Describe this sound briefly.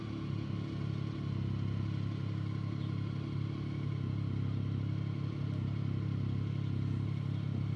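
A steady, low engine drone.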